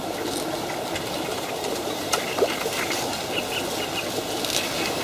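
Lakeside outdoor ambience: a steady soft hiss of wind and rustling reeds, with a few faint bird chirps and a couple of light clicks.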